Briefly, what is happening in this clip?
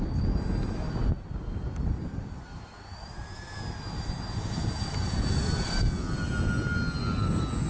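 Radio-controlled scale model Cessna 310 twin flying overhead, its motors giving a thin, wavering high whine over a steady low rumble.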